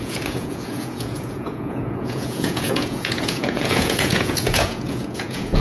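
Handling noises: soft rustling and a string of light clicks and taps, with a dull thump near the end.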